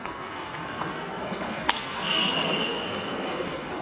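Table tennis ball clicking off bats and table in a rally, about every half second, the last and loudest click nearly two seconds in. A steady high squeak follows for about a second, over the hum of a busy sports hall.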